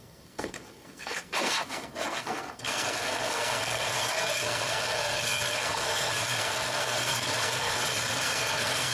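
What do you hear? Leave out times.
Molding sand being riddled through a wooden-framed riddle screen into a foundry molding flask.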